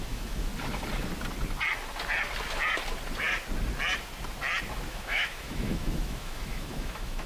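A duck quacking: a run of about seven quacks, a little under two a second, starting about one and a half seconds in.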